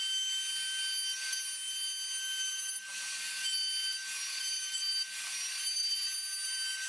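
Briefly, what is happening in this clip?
DeWalt compact trim router running with a roundover bit: a steady high-pitched whine, with a rougher hiss that swells and fades several times as the bit cuts along the edges of a spruce workpiece.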